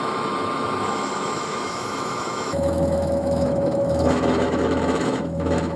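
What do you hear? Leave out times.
Lathes running and turning workpieces, heard as a string of short clips that change abruptly at each cut.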